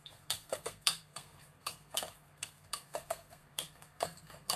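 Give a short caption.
A spoon stirring thick risotto in a stainless steel Instant Pot inner pot, sped up: a quick, uneven run of clicks and knocks of the spoon against the pot's side.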